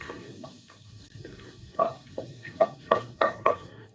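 Wooden spatula scraping fried rice out of a nonstick kadai onto a plate, with a quick run of about seven sharp knocks of spatula against pan in the second half.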